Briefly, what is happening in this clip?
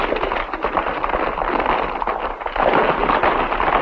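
A group of horses galloping away over a dirt street.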